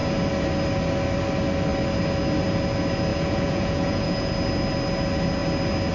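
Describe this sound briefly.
Helicopter heard from inside the cabin: a steady engine and rotor drone with a whine held on a few steady pitches.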